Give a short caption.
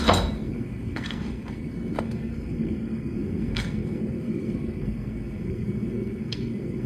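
Kitchen clatter of dishes and utensils.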